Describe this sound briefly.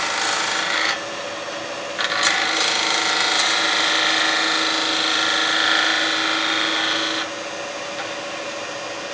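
Record Power Coronet Herald wood lathe running while a gouge cuts a spinning golden cypress blank, a hissing shaving cut over the lathe's steady hum.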